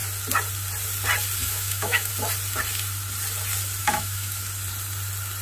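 Diced carrots, green beans and spring onion sizzling in oil in a non-stick frying pan while a wooden spatula stirs them, scraping across the pan about once a second over a steady hiss.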